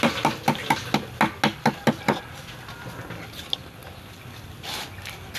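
A quick run of about a dozen sharp knocks in the first two and a half seconds, from food being worked against metal cookware, then only faint handling sounds.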